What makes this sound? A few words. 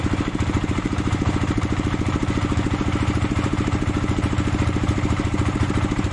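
engine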